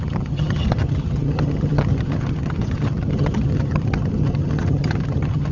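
Outdoor ambience: a continuous low, uneven rumble with many scattered light ticks throughout.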